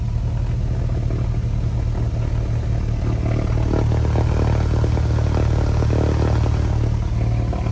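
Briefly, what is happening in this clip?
Twin piston engines of a Britten-Norman Islander running steadily at low taxi power, heard from inside the cockpit, with a deep propeller drone.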